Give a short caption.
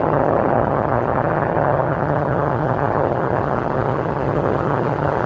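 Airbus A350-900's Rolls-Royce Trent XWB jet engines running during the landing rollout on the runway.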